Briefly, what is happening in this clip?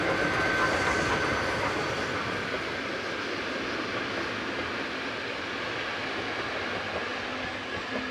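Steam-hauled passenger train passing by.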